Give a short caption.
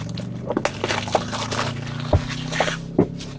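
Trading cards and their packaging being handled: scattered light clicks and taps.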